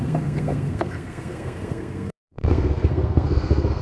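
Motorcycle engine running, a steady low hum with small clicks. It cuts out briefly just past halfway, then comes back louder and rougher, with a fast rattling pulse.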